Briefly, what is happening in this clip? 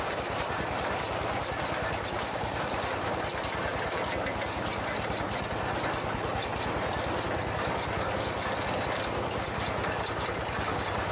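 A DT-20 tractor's single-cylinder diesel engine runs with a rapid, steady knock, under the clatter of the self-loading hay wagon's pickup and feed working as it takes up hay.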